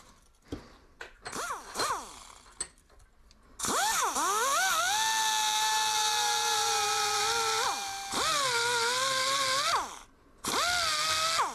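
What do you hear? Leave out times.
Handheld rotary grinder with a carbide burr cutting a V-groove along a crack in an aluminium clutch housing to prepare it for TIG welding. Its high whine runs in several bursts.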